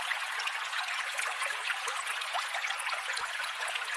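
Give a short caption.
Mountain creek: a steady rush and trickle of water running over rocks, with no deep rumble.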